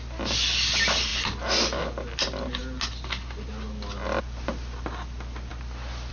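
Handling noise close to the microphone: a rustling hiss lasting just under a second, then a handful of sharp clicks and knocks over the next two seconds as things are moved about.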